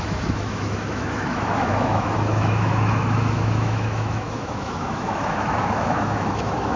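Road traffic: a motor vehicle passing, its low engine hum and tyre noise swelling to a peak about two and a half to three and a half seconds in and then easing off over a steady background rush.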